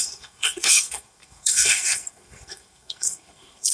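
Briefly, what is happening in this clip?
Someone eating a huarache with a fork: a handful of short, irregular bursts of chewing and fork-on-plate sounds.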